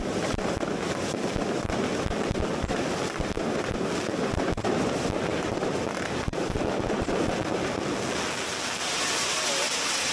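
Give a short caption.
Correfoc fireworks: spark fountains going off together in a steady, dense rush of noise, punctuated all through by many sharp firecracker bangs.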